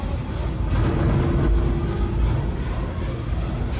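OTIS GeN2 gearless lift car travelling down the shaft: a steady low rumble of ride noise, with a faint steady hum from about a second in to about three seconds in.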